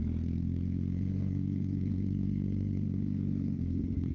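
Suzuki GSX-R 750 inline-four motorcycle engine running steadily while riding, its note changing about four seconds in.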